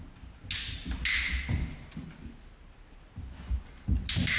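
A few sharp taps with a short room echo, two about a second in and two near the end, over low thuds, as a dog plays on a wooden parquet floor.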